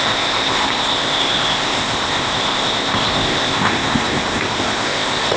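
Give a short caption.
Steady high-pitched insect chirring over a constant hiss, with a few faint, brief clicks scattered through it.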